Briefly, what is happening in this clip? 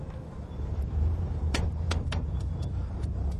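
Steady low rumble of street traffic.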